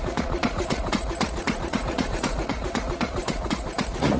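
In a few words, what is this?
clicking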